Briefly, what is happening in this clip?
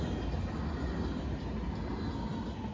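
Freight cars of a Union Pacific mixed freight train rolling steadily past, a constant low rumble with wheels clacking over the rail joints. Railroad crossing bells ring steadily underneath.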